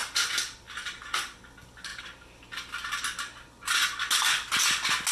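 Hard plastic toy train track pieces and toy train cars clattering and rattling as they are handled, in irregular clicks and rattles that get busier and louder over the last two seconds.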